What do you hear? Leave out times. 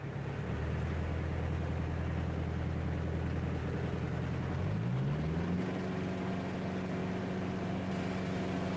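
Kubota L3602 tractor's diesel engine running, its speed raised and lowered several times.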